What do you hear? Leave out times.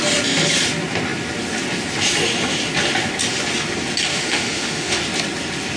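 Dry-erase marker scratching and squeaking on a whiteboard as letters are written, in short irregular strokes.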